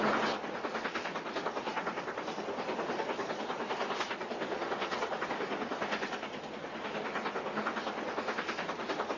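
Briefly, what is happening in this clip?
Steam locomotive working hard on an upgrade: rapid exhaust beats with steam hiss, hauling a passenger train.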